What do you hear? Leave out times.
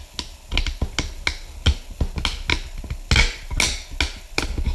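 3D-printed plastic docking-station parts handled and pressed together.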